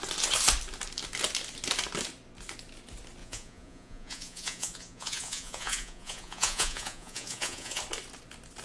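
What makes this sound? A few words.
pack wrapper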